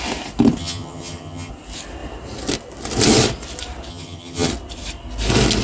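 Concrete statue handled on a tabletop: a short knock about half a second in, then a few rough scraping strokes as the statue's gritty surface rubs against the gloved hand and the table.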